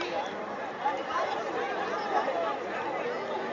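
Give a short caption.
Many voices talking and calling out at once, a steady chatter of people at the field with no single speaker standing out.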